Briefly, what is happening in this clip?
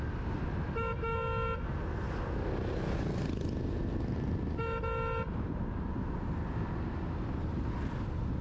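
Motorbike riding over a rough road, its engine, tyres and wind on the bike-mounted camera making a steady low rumble.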